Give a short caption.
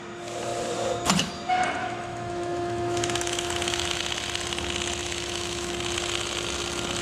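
CNC template sewing machine stitching quilting lines in a down-jacket sleeve panel.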